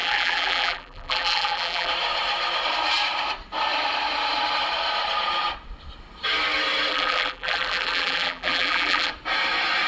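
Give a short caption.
A power grinder or sander running against the car's sheet-metal body, cleaning sealer and spot-weld remains off the panel mating flanges. The run is broken by several brief stops.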